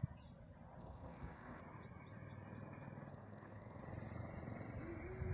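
Insects calling in a steady, unbroken high-pitched drone that starts suddenly just after the start, with a low rumble creeping in near the end.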